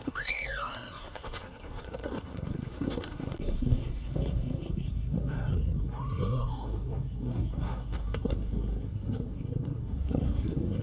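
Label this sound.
cat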